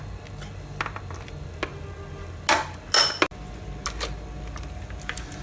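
Two sharp clinks against a glass bowl about half a second apart near the middle, each with a brief ring, among faint light clicks as marinade is worked over whole tilapia.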